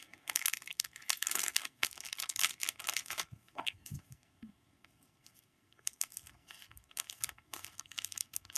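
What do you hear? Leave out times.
Foil Pokémon card booster-pack wrapper crinkling and crackling as it is handled and cut open with scissors.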